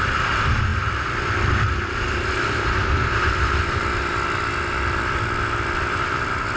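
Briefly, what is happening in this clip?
Small motorbike engine running steadily at cruising speed.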